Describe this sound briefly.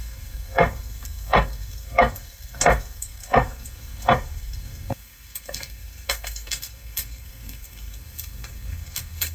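Kitchen food-prep handling on a wooden cutting board.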